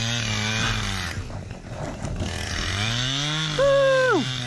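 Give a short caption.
Small two-stroke engine revving.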